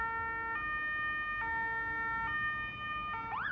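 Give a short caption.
Fire engine sirens on an emergency run. First a fire engine's siren and engine fade as it drives away.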